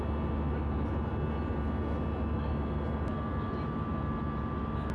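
Steady cabin noise of a jet airliner in cruise, heard inside the cabin: a constant low rumble of engines and airflow, with a faint steady whine that drops out near the end.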